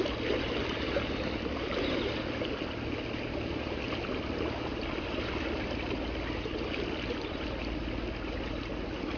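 Small waves lapping and trickling among shoreline rocks, a steady faint wash of water.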